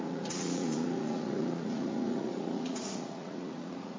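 Electric arc welding: the arc crackling and buzzing steadily as a weld bead is laid on steel, with a couple of brief hissing bursts.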